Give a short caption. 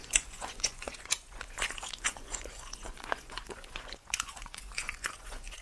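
Close-miked eating: a person biting and chewing braised food, with a continuous run of sharp, irregular crunches.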